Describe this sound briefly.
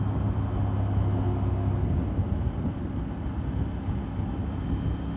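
Triumph Tiger 900's three-cylinder engine running steadily at road speed, with a steady rush of wind and road noise over it.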